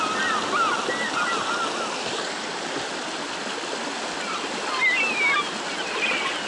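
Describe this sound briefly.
Shallow rocky stream flowing over stones, with a steady rush of water.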